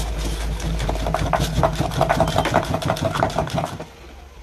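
A thin metal stick stirring two-part epoxy in a cut-down plastic bottle: quick, irregular scraping and tapping against the plastic sides. It pauses briefly near the end, then one sharp click.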